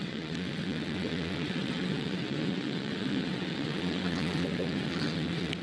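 Vehicle engine running steadily, with a low even hum, heard from inside a car.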